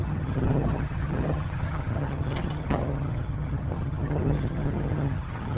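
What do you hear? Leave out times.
Wind buffeting the microphone of a fat bike rider moving fast along a snowy trail: a steady low rumble.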